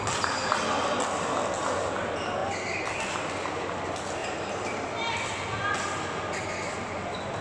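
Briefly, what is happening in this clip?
Badminton hall ambience during doubles play: shoes squeaking on the court mats and rackets striking shuttlecocks, over a steady murmur of voices echoing in the large hall.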